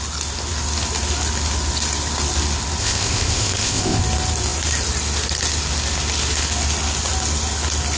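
Steaks sizzling over hot charcoal on a small kettle grill, a steady hiss broken by scattered crackles and pops.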